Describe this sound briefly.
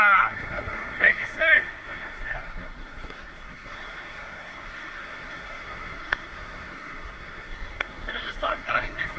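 Rushing, churning water of a water-park rapids ride around a rider in an inner tube.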